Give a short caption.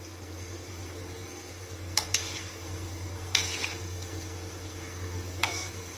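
Yeast donuts deep-frying in a pan of hot oil, sizzling steadily over a low hum. A handful of sharp knocks come from a slotted metal spatula striking the pan as the donuts are stirred and turned.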